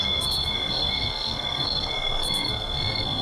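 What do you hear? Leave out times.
Night-time insect chorus: crickets chirping in a steady high trill with rapid pulsing chirps, over a low background rumble.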